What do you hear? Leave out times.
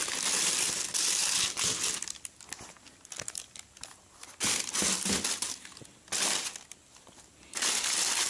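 White tissue paper in a cardboard shoebox crinkling and rustling as it is handled, in four separate bursts.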